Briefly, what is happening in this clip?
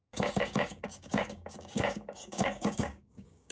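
Milwaukee cordless drill-driver running in short bursts as it tightens screws.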